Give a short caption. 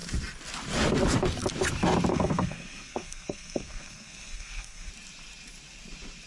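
Handling noises on a fishing kayak as a lure is worked.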